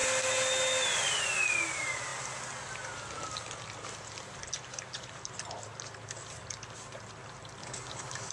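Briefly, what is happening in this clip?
A household appliance's electric motor running with a steady whine.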